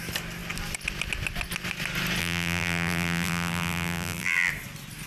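A quick string of sharp clicks, then an engine running steadily for about two seconds. Near the end comes one short, loud call.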